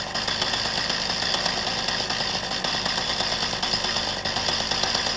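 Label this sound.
tiller engine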